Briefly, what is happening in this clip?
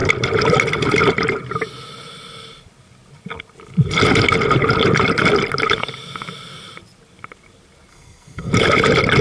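Scuba diver breathing through a regulator underwater.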